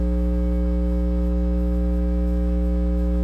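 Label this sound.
mains hum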